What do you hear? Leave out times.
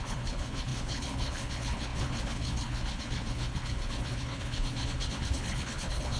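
Pencil scratching on sketchbook paper in quick, even back-and-forth strokes as grey shading is built up, over a faint steady low hum.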